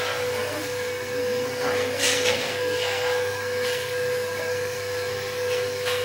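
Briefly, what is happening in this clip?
A steady, unchanging hum-like tone that holds one pitch without fading.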